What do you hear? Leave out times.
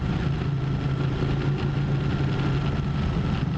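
Motorcycle engine running at a steady cruise inside a rock tunnel.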